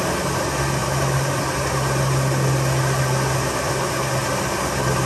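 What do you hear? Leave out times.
Steady rush of a small creek cascade, with a low rumble that swells and fades several times.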